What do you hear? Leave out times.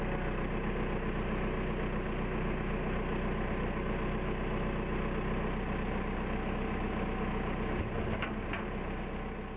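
Diesel engine of a backhoe loader running steadily as it digs.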